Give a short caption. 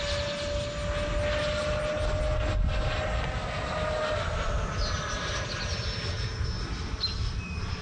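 Whine of an E-flite F-16 Thunderbirds 70 mm electric ducted-fan RC jet taking off.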